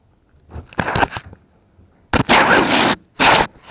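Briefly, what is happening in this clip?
Puppies chewing and mouthing an off-brand action camera right against its microphone: loud bursts of scraping and crunching broken by short pauses.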